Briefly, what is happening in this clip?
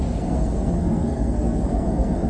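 Steady low rumble filling an underground subway station, with no single sound standing out.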